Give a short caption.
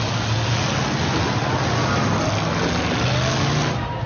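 Demolition derby pickup trucks' engines running loud, revving up and down in pitch.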